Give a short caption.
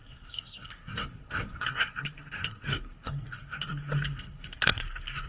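A flock of galahs at a feeder, screeching and chattering close up, with many sharp clicks from beaks pecking and scraping at the tray and seed.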